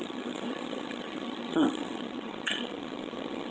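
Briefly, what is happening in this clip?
A person chewing a piece of marinated sea cucumber, with faint wet mouth clicks scattered through.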